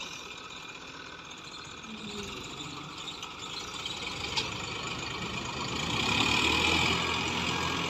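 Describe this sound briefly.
Farmtrac 60 diesel tractor engine working under load as it hauls a trolley heaped with sugarcane.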